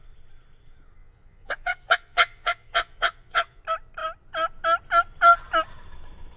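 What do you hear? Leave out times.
Turkey yelping.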